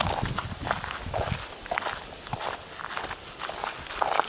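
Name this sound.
footsteps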